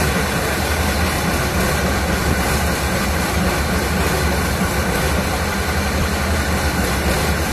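Heavy engine of a tracked amphibious vehicle running steadily at idle, a deep even hum with no revving.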